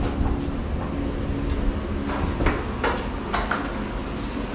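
Irregular light knocks and clacks of tile-setting work, about eight in the few seconds, over a steady low hum that stops about a second in.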